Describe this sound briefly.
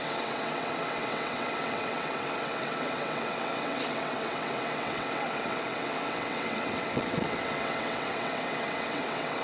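New York subway 7 express train of R142A/R188 cars pulling into the station: wheels rumbling and squealing, with a whine that rises as it brakes.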